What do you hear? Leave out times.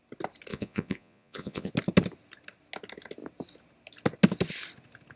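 Computer keyboard keys clicking as someone types in several quick bursts.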